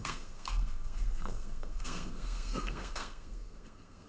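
Headset microphone being handled and put back on: a run of irregular knocks, scrapes and rustles, with a low rumble from the mic being bumped.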